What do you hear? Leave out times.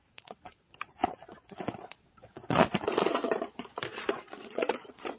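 Camping gear being handled and unpacked: scattered knocks and clicks.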